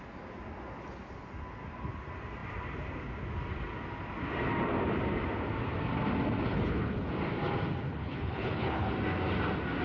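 Jet airliner engines passing close by. The roar grows, turns loud about four and a half seconds in and stays loud, with a whining tone that slowly falls in pitch.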